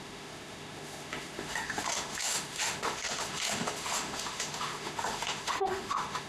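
A run of light clicks and clatters, starting about a second in, after a near-silent start.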